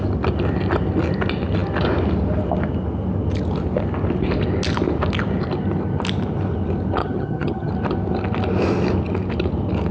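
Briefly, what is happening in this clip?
Close-miked mouth sounds of a person chewing and biting batter-fried chicken: faint, irregular clicks and soft crunches.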